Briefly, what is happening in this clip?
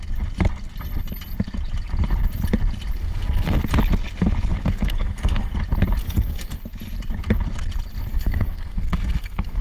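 Mountain bike descending a rough dirt trail: wind rushing over the handlebar camera's microphone, with the bike rattling and knocking over bumps.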